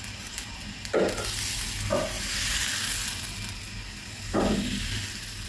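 Appam batter sizzling faintly in a hot nonstick appam pan, with three light knocks, about a second in, two seconds in and near five seconds, as a lid is handled and set over the pan.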